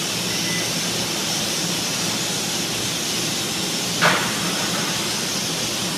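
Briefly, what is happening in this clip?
Steady hissing background noise.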